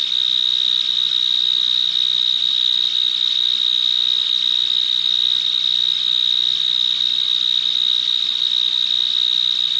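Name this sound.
cricket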